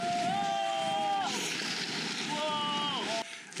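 Snow-laden conifer branches scraping and rustling against a person and a large backpack as he forces his way through the trees. A man's voice gives two drawn-out cries, each falling off at the end; the rustling stops shortly before a laugh at the very end.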